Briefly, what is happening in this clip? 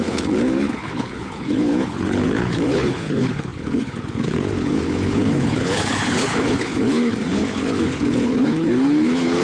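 Enduro dirt bike engine heard up close from an on-board camera, revving up and dropping off again and again as the rider works the throttle and gears over the rough dirt track, with wind and rattle over the top.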